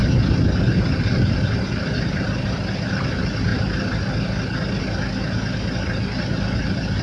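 A vehicle engine idling with a steady low rumble, a little louder in the first couple of seconds and then even.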